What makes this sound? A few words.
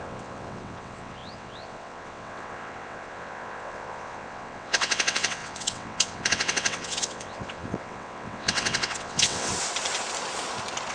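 airsoft gun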